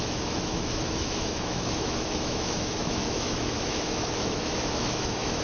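Steady rush of wind on the microphone and water from a boat underway, with a low hum underneath.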